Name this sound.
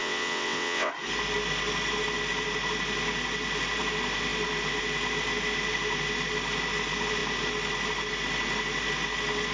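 drill press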